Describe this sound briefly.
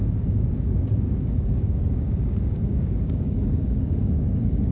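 Airliner cabin noise in flight: a steady, loud, low rumble of engines and airflow through the fuselage.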